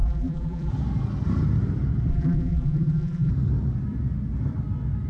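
Steady low engine rumble of idling vehicles, with a motorcycle riding past and moving off.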